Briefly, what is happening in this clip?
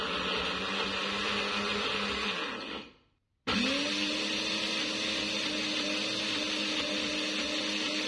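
Small personal blender's motor grinding chopped shallots, garlic, chillies and tomato into a spice paste, in two runs.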